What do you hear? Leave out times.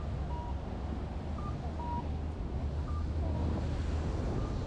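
Wind rumbling on the microphone over steady street noise, with a few faint short high beeps.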